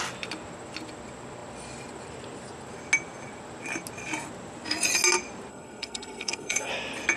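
Short metallic clinks and rattles as pliers and the damper rod knock against the inside of a 1970 Honda CB450 fork tube while the damper is worked out. The loudest cluster of clinks comes about five seconds in, with more near the end.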